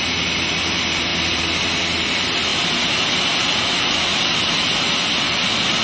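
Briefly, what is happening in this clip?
Vertical milling machine cutting metal with an indexable-insert milling cutter.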